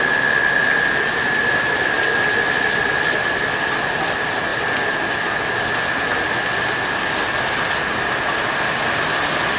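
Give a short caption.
Steady high humming of cicadas, one unbroken tone, over rain falling on leaves and wet paving with scattered raindrop ticks.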